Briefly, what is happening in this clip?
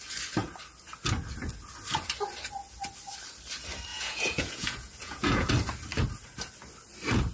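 Scattered metal clinks and knocks from hand work on the underside of a car near the engine and gearbox, at irregular intervals.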